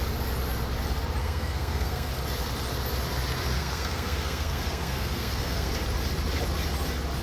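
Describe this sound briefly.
Diesel engine of heavy earthmoving machinery, a bulldozer or motor grader working gravel, running steadily with a deep, continuous rumble.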